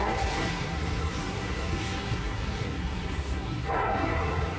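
An NJ Transit train horn sounds two short blasts about four seconds apart, each a chord of several tones. A steady low rumble runs underneath.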